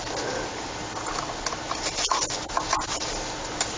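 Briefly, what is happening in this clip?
A small metal hand tool working at the parts of a disassembled Sigma 10-20mm lens barrel: a few faint, scattered ticks and clicks over a low steady hum.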